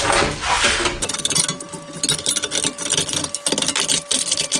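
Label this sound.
angle grinder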